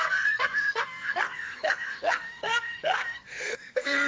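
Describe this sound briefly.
People laughing hard and at length: long wavering peals and quick repeated bursts of laughter.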